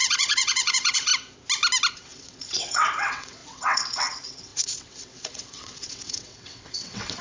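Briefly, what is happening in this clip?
Yorkshire terrier puppies yipping as they play-fight.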